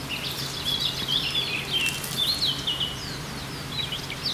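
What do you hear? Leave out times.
Birds singing, many quick overlapping chirps and trills, with a faint steady low hum beneath them for a while.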